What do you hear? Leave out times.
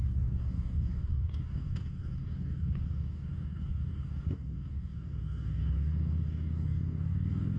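2013 Harley-Davidson V-Rod Muscle's liquid-cooled Revolution V-twin running under way, heard from the rider's seat.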